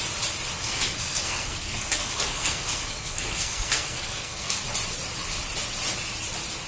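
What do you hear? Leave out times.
Heavy hailstorm: a steady hiss of downpour with many sharp ticks of hailstones striking hard surfaces.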